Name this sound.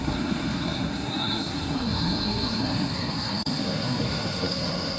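jet turbine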